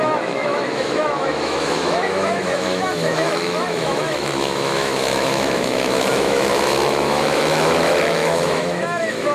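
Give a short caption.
Three speedway motorcycles racing, their engines running together and rising and falling in pitch as the riders accelerate and back off through the turns.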